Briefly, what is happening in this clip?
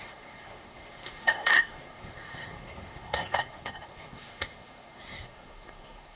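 A metal saucepan and spoon clinking and scraping against the pan and a ceramic bowl as pasta and sauce are served.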